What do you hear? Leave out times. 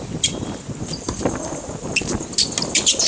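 Tennis ball struck by racquets in an outdoor rally, a few short sharp hits. Birds chirp and wind rumbles on the microphone.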